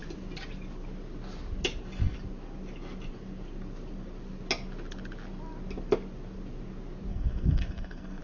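A metal fork clinking and scraping on a ceramic dinner plate, with three sharp clinks about one and a half, four and a half and six seconds in. A dull thump comes about seven seconds in.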